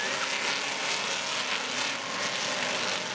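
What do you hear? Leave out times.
Several Freightliner race trucks running hard on a circuit, their engine notes overlapping and rising and falling in pitch as they pass and pull away.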